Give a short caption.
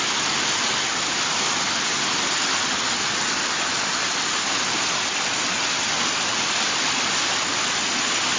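Stream water rushing and splashing over a shallow stone ford: a steady, even rush.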